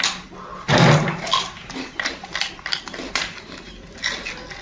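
Baby macaques and a kitten eating cake: scattered soft clicks and smacks of chewing. A louder rustling thump comes about a second in.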